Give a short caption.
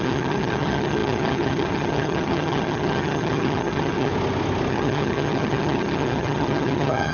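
A slow-moving rail vehicle rolling past close by.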